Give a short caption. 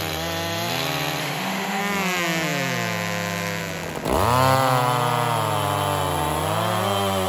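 Two two-stroke chainsaws running at the same time, their engine notes rising and falling as they rev and pull down, one note crossing the other.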